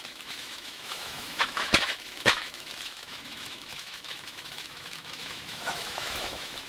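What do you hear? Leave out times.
A small sheet-metal tent wood stove being lit: paper kindling is rustled and handled at the open firebox.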